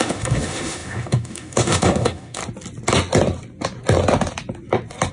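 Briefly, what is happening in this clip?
Packing tape being picked at and peeled off a cardboard shipping box, with the cardboard scratched and tapped: a string of short, irregular scrapes, ticks and tearing sounds.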